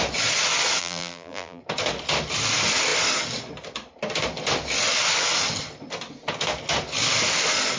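Carriage of a Jones KH-588 knitting machine pushed back and forth across the metal needle bed, knitting tuck-stitch rows: four long rasping swishes, each a pass of the carriage, with clicks as it stops and turns at each end.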